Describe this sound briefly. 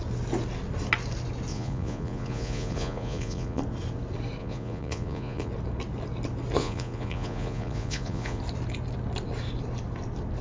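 Close-miked eating.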